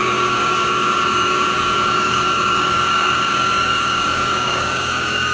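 Flat-bed CNC lathe with live tooling running a machining pass: a loud, steady, high-pitched whine with a second tone above it, cutting off suddenly near the end.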